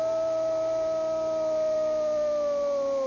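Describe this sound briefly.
A football commentator's long drawn-out goal cry: one voice holds a single high shouted vowel at a steady pitch.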